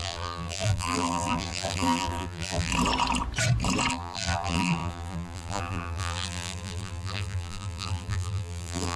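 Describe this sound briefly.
Old brake fluid being sucked out of a car's brake fluid reservoir through a clear tube into a hand suction bottle.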